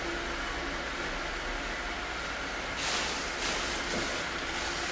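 Steady hum of a running motor, with a brief hiss-like rush of noise about three seconds in.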